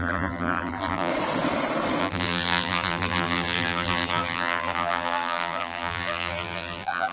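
Skateboard wheels rolling fast on rough concrete, a loud steady rushing noise with wind buffeting the microphone. About six and a half seconds in, a man's wavering shout joins it.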